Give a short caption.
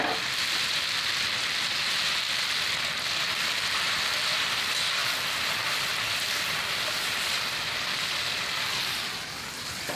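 Food sizzling in a frying pan.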